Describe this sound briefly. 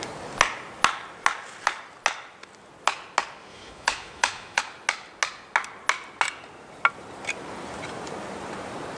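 Batoning.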